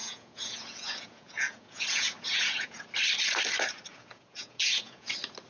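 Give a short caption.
Patterned paper and cardstock being handled, slid and rubbed down by hand on a cutting mat: bursts of rustling and scraping with a few sharp clicks.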